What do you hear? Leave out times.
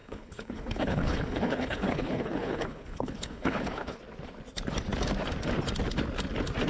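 Mountain bike clattering over a rough downhill trail: a rapid, irregular rattle of knocks from tyres, chain and frame over rocks and roots.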